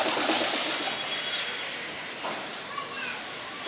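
Domestic pigeons cooing, with a short noisy rustle just after the start.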